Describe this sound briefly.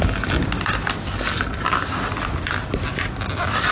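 Rustling and crinkling handling noise as a hoodie is moved about.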